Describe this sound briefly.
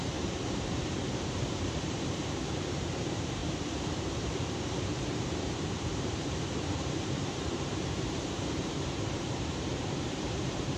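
Steady rush of flowing water, even and unbroken throughout.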